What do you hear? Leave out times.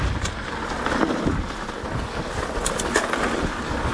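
Mountain bike riding along gravel forest singletrack: wind buffeting the action camera's microphone over the tyres rolling and crunching on loose gravel, with frequent clicks and rattles from the bike over bumps.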